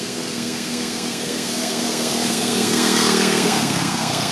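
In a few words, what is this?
vehicle engine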